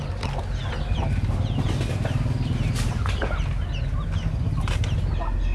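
Chickens clucking, with many short high chirps all through, over a steady low rumble.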